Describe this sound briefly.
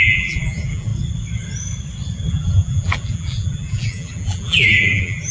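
Forest ambience: a steady high insect drone.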